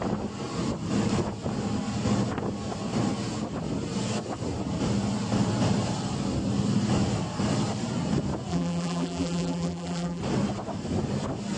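Motorboat under way: the engine drones steadily under heavy wind buffeting on the microphone and the rush of water along the hull.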